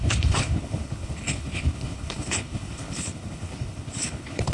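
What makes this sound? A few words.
bird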